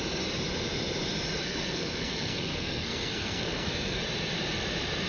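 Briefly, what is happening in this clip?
Abrasive blast nozzle spraying fine crushed glass against a steel narrowboat hull: a loud, steady rush of compressed air and grit that holds unbroken throughout.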